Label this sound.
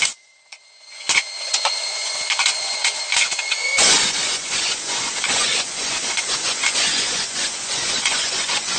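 metal saw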